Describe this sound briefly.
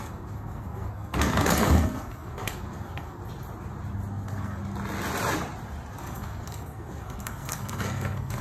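Groceries being loaded into a wire shopping cart: crinkling plastic food bags and a plastic milk jug being set down among the other items, in several separate bursts.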